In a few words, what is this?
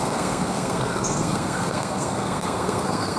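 forest ambience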